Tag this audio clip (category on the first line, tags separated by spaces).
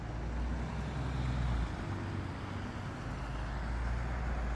Soundscapes > Urban
transport bus